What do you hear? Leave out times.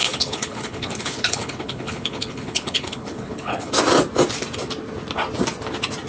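Close-up eating sounds: crisp lettuce-leaf wraps being bitten and chewed, a string of small wet crunches and mouth clicks.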